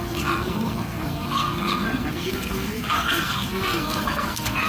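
Hands working soapy lather into a wet puppy's fur, with short wet squelches now and then, over intermittent short low animal calls.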